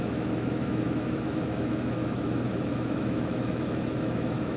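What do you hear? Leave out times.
Steady mechanical hum with a few held low tones under an even hiss, unchanging throughout, like a running appliance or fan.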